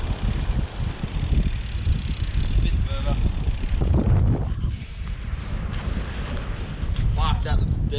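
Wind buffeting the microphone in a steady low rumble, with short snatches of voices about three seconds in and near the end.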